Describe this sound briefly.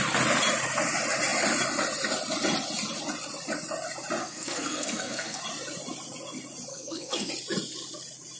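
John Deere 5045D diesel tractor driving a rotavator that churns soil and banana stalks, a dense rushing and crunching over the engine's note, fading steadily as the tractor works away.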